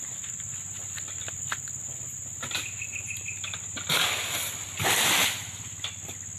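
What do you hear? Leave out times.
Steady high-pitched insect drone.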